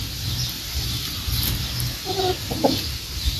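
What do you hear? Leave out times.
Brahma chickens clucking.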